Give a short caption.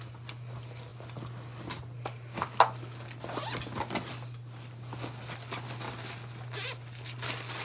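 Zippers on a quilted fabric backpack being pulled open and shut in short strokes, with rustling as things are moved in and out of it, over a steady low hum.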